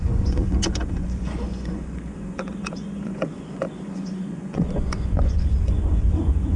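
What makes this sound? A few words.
screwdriver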